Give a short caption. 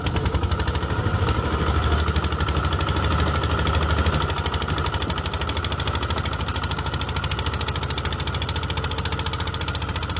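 Fishing boat's inboard engine running steadily with the boat under way.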